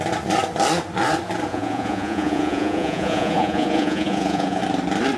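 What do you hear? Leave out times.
Stand-up jet ski engine revving up and down hard as it spins on the water, with splashes of spray at times.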